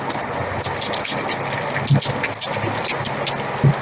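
Thin clear plastic packaging crinkling and crackling in faint, irregular little clicks as a makeup brush is worked out of its sleeve by hand.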